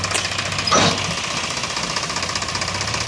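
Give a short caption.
Sonalika DI 35 tractor's three-cylinder diesel engine running steadily while its hydraulics tip the loaded trailer.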